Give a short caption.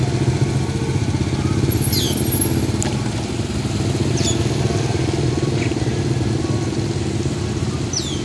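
Motorcycle engines running at low speed, a steady low hum that swells a little and eases off, with a few short high chirps above it.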